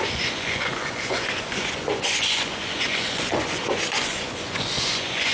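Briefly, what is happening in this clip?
Glossy pages of a large hardcover art book being turned and handled: a run of short paper swishes and rubs through the first part.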